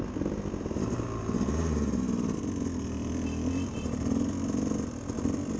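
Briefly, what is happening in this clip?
Dirt bike engine revving up and down repeatedly as it is ridden.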